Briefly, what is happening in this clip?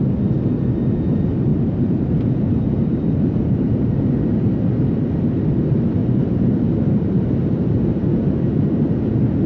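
Steady engine and airflow noise of a jet airliner in flight, heard inside the passenger cabin: an even, unbroken noise, heaviest in the low range.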